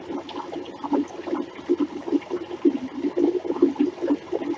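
Small creek trickling over rocks, a steady run of little gurgles.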